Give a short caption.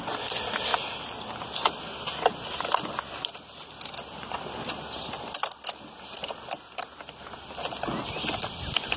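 Chainsaw chain links clinking and jingling in gloved hands as the chain is worked into the bar groove and around the drive sprocket, with the bar shifted on its mounting studs to line up with the tensioning post. Irregular small metal clicks throughout.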